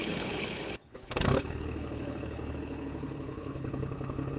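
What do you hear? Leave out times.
Battery-powered toy vehicles running with a steady engine-like sound, in three stretches broken by two brief cuts.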